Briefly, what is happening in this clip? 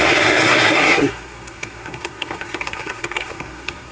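Stick (immersion) blender running in soap batter in a slow-cooker crock, blending it up towards trace.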